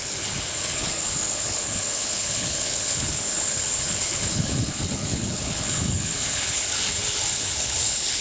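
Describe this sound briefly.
T-Rex 450 clone electric RC helicopter in flight: a steady high whine from the brushless motor and gears over the whir of the rotor blades. The tone swirls up and down slowly as the helicopter moves about.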